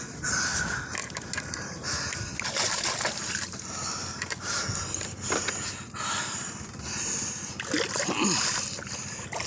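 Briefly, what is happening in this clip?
Water splashing and sloshing as a large stingray is pulled up at the surface beside a small wooden outrigger boat, with scattered knocks. A few short vocal sounds from the man hauling are mixed in.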